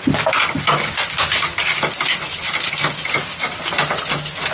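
Screwdriver working screws out of the plastic front grille of a Land Rover Discovery 4: a run of small, irregular clicks and ticks of metal on plastic.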